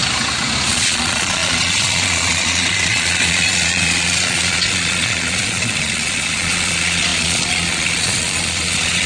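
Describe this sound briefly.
Diesel tractor engines running steadily, heard from across a field.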